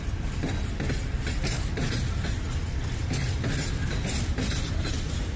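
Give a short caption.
A long train of PKP Cargo open freight wagons rolling past close by: a steady low rumble with continuous clatter of the wheels over the rail joints.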